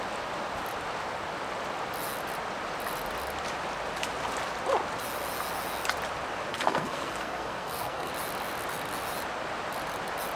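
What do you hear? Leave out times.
Steady rush of a fast-flowing river over riffles.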